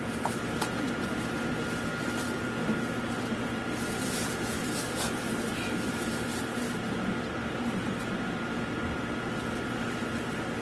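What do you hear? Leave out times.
Hankai Tramway car Mo 603 running, heard from inside: a steady hum with fixed tones and wheel-on-rail rumble.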